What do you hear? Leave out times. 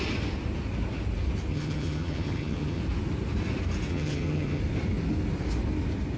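Goods train of open-top freight wagons rolling past close by.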